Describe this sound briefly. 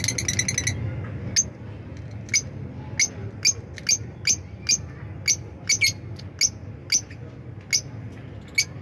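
Lutino Fischer's lovebirds calling: a short burst of rapid shrill chatter.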